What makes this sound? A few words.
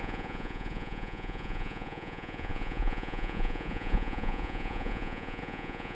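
go-kart engine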